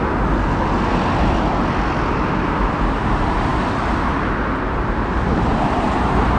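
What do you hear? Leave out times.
Street ambience dominated by steady road traffic, with vehicle engines and tyres making a continuous low rumble.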